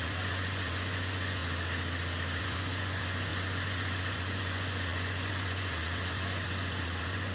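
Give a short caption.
A large engine idling steadily, a low, even drone that never changes pace.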